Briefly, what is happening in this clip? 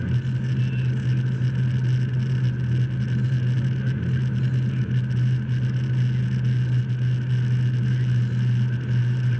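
Steady loud rumble of airflow and engine noise inside a Learjet 35A cockpit on final approach.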